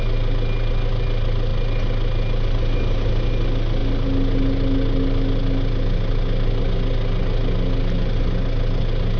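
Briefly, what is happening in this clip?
A motor vehicle's engine idling close by, a steady low hum.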